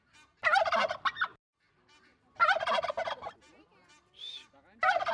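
Domestic turkey toms gobbling three times, each gobble a rapid warbling call under a second long, about two seconds apart.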